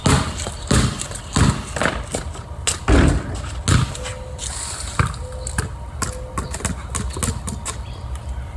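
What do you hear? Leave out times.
Basketball bouncing on a wet concrete driveway as it is dribbled.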